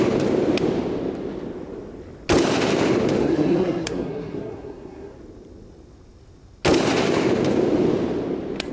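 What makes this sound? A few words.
rifle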